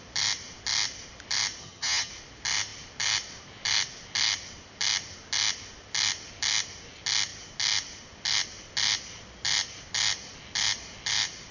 field nearby lake Luodis, Lithuania - the endless corn crake
a lone corn crake (crex crex) marks his territory
Utenos apskritis, Lietuva